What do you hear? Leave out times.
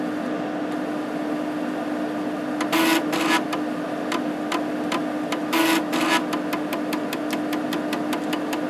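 3.5-inch floppy drive of an Epson SD-800 dual drive under PC-Doctor seek tests on a 720K disk, its spindle motor humming steadily.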